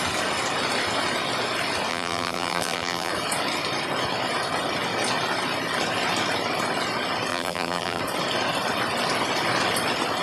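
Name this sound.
rain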